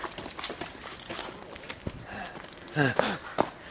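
Scattered clicks and scuffs, then a man's voice about three seconds in: two short calls that fall in pitch.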